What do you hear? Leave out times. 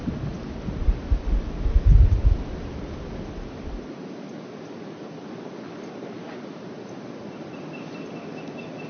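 Steady rush of fast-flowing river water.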